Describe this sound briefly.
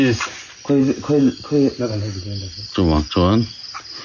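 High, steady trilling of night insects throughout, heard under a man talking in short phrases.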